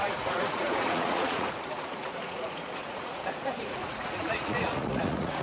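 Wind buffeting the microphone over splashing, choppy lake water, a steady rushing noise.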